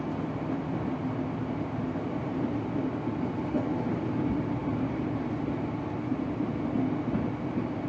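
Running noise inside a JR 205-series electric commuter train's motor car in motion: a steady rumble of wheels on track with a steady hum that grows louder about two and a half seconds in.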